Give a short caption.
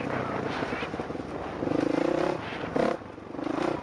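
Dirt bike engine revving up and down as it is ridden over a dirt track, its pitch rising and falling again and again.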